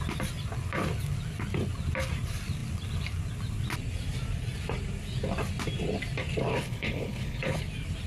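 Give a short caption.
Wooden spatula stirring sliced radish in a clay pot, with irregular sharp knocks and scrapes of the spatula against the pot.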